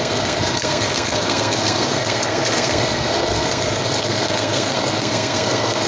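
Old 50-volt mains transformer humming steadily under heavy load while the 12-volt sealed lead-acid battery across it, fed about 80 amps of AC, hisses as it vents steam. There are a few sharp crackles.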